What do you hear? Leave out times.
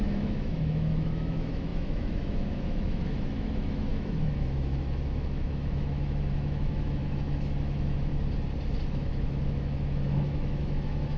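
Volvo B9TL double-decker bus's diesel engine running under way, heard from the upper deck with road rumble from a bumpy road.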